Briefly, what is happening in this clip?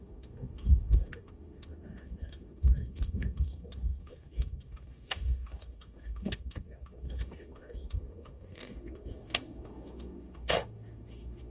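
Car cabin sound while driving.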